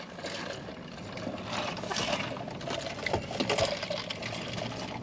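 People eating in a car: chewing and mouth sounds, with rustling of a paper food box and a few short louder smacks about two and three and a half seconds in.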